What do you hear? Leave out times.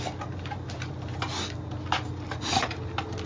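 English bulldog moving about and nosing around on a wooden deck: irregular short scuffing noises and a few sharp ticks over a steady low hum.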